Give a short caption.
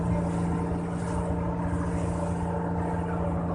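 Pump boat's inboard engine running steadily at cruising speed, a constant drone, with water hissing and splashing against the hull and bamboo outriggers as the boat rides through choppy wake.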